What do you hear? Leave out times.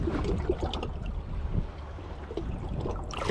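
Wind rumbling on the microphone over lapping water.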